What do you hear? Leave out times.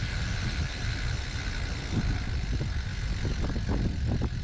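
Steady low wind rumble on the microphone of a camera riding along on a bicycle, with motor traffic passing.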